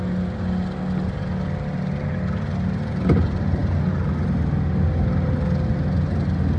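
A boat's motor running steadily at low speed, a low hum, with a single knock about three seconds in.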